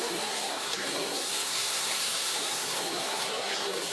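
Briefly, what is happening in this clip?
Minced meat with chillies stir-frying hard in a wok over a high gas flame: steady sizzling and burner noise, with repeated scrapes and knocks of a metal spatula against the wok.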